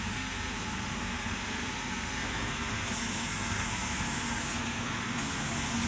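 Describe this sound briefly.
Rigid-box spotting and gluing machine running: a steady mechanical hiss and hum.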